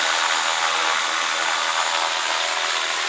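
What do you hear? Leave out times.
Align T-Rex 550E electric RC helicopter in flight: the high whine of its brushless motor and gears over the whirr of the rotor blades.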